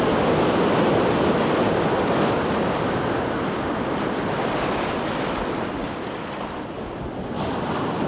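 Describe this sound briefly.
Sea waves washing in a steady rush that swells and eases slowly.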